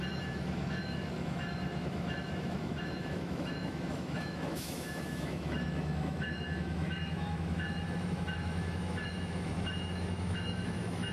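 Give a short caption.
Metrolink MP36PH3-C diesel locomotive rumbling as it pulls slowly into the platform.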